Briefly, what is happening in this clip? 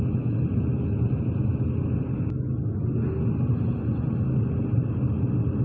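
Heavy diesel engines of earthmoving machinery running steadily, a continuous low drone with a constant pitch.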